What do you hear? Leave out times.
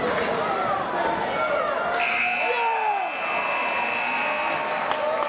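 Crowd voices in a gymnasium.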